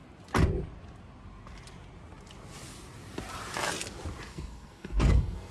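Two loud thumps about four and a half seconds apart, with a soft rushing noise between them.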